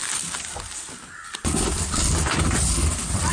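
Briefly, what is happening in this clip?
Empty plastic drum being rolled over the ground.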